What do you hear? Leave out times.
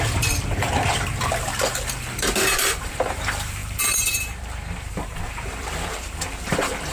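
Metal cooking utensils clinking and scraping against a large wok and pots.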